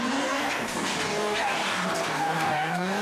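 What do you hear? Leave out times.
Rally cars driven flat out past the spectators, one after another: engines revving hard up and down through the gears, with sharp cracks and the tyres sliding on gravel and tarmac.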